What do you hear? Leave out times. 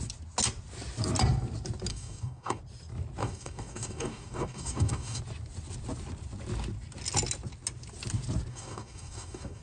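Vice grips (locking pliers) clicking and clinking against a hose clamp and the surrounding metal as they are worked onto the clamp of the lower radiator hose.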